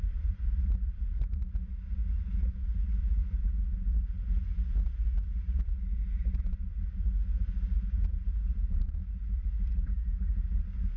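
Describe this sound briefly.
Steady low rumble of a velomobile rolling along a paved road at around 30–37 km/h: tyre and wind noise, with no engine.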